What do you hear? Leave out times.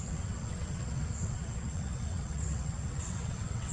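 Insects calling.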